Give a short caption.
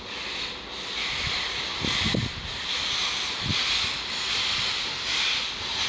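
LNER A4 Pacific 4464 Bittern, a three-cylinder steam locomotive, pulling away under steam.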